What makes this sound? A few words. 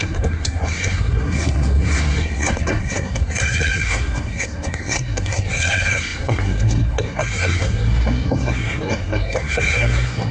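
chicken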